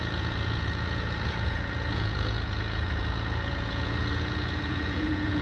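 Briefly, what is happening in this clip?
Diesel engine of a 1979 Allis-Chalmers 715B backhoe running steadily under load while the machine drives forward, pushing snow with its front loader bucket.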